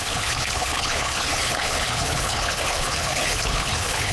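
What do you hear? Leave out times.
Shallow rocky river running and trickling over stones, a steady rush of water.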